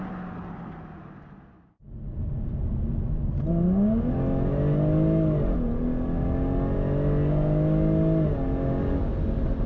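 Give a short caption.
A sports car's engine accelerating hard, its pitch climbing and dropping back at each gear change, heard in two separate runs.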